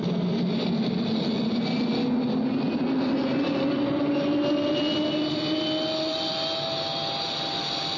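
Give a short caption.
Jet aircraft noise.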